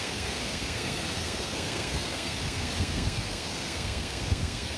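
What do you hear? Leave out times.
A waterfall rushing in a dense, steady roar of falling water.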